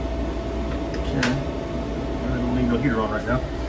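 Steady low electrical hum with a faint, constant high whine, and one sharp click about one and a half seconds in; a man starts speaking near the end.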